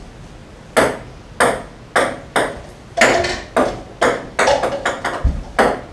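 Ping-pong ball bouncing on a wooden table: a string of sharp, light taps, about two a second, coming closer together about five seconds in.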